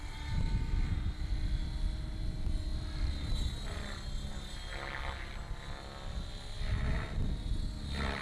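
Electric 700-size RC helicopter flying high overhead: rotor whir with a steady high-pitched whine, swelling several times as it manoeuvres, over a heavy low rumble.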